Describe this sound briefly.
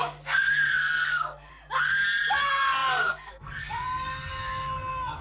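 A person screaming.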